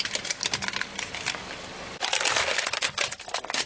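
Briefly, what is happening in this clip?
Plastic toys (building bricks and a plastic toy vehicle) cracking, snapping and crunching under a slowly rolling car tyre, in several bouts of dense cracking with brief lulls between.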